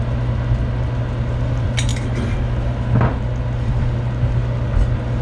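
Light kitchen clinks about one and a half seconds in, then a single sharp knock a second later as a spice jar is set down, over a steady low hum.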